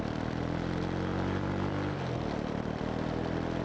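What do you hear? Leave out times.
Shineray 250 STXE quad's four-stroke engine running through a Kawasaki 636 exhaust silencer, heard close to the silencer outlet while riding. The engine revs up and down again and again.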